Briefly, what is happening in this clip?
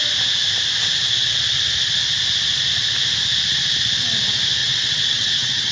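A steady, unbroken high-pitched insect drone.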